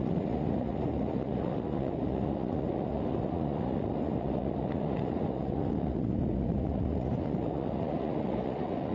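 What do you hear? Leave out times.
Steady wind buffeting a helmet camera's microphone during descent under an open parachute canopy: a dense, low rush of noise that keeps up without a break.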